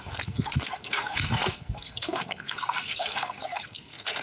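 A toy school bus swished back and forth by hand in puddle water, making irregular splashing and sloshing with drips.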